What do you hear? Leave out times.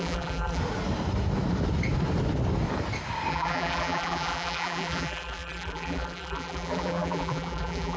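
Container freight train hauled by two Class 90 electric locomotives passing through.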